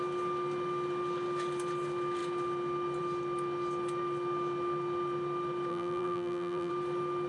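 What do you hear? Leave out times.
Airbus A321 cabin noise while taxiing: the jet engines at idle give a steady, high-pitched whine of several held tones over a constant rush of air, with a few faint rattles.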